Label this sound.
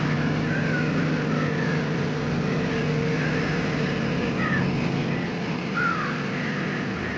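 engine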